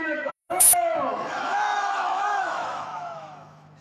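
A man shouting a long, drawn-out slogan over a public-address loudspeaker, answered by a crowd shouting back together. A sharp click comes just under a second in, and the crowd's shout fades away near the end.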